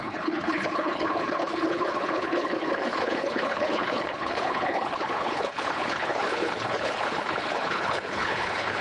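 Hot frying oil bubbling and sizzling hard as a whole turkey is lowered slowly into the pot. It is a loud, steady, rushing hiss that starts as the bird goes in.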